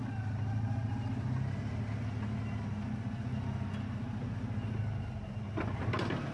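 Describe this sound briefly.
Toyota LandCruiser 80 Series engine running at low revs as the truck crawls through deep washout ruts.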